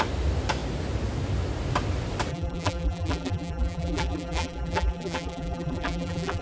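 Machete blade striking a green bamboo pole in a series of sharp knocks, mostly in short runs of about two a second, over the steady rush of a stream.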